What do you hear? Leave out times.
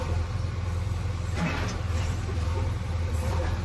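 JCB 3DX backhoe loader's diesel engine running steadily under load while its hydraulic rock breaker works a reinforced-concrete building, with scattered sharp cracks of breaking concrete and falling debris.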